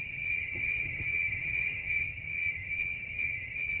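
A cricket chirping: one high, steady trill that swells about twice a second.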